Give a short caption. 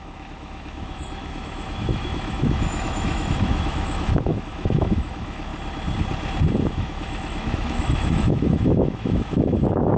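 2TE10M twin-section diesel locomotive running light and approaching, its 10D100 two-stroke diesel engines growing steadily louder as it nears.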